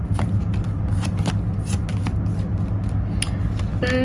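Tarot cards being handled and shuffled off-picture: scattered soft card clicks and slides over a steady low hum.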